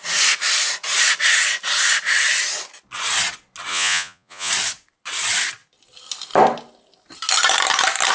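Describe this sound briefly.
Hand sanding of thin sheet-metal toy pistol parts with a P600 sandpaper disc: quick back-and-forth rubbing strokes.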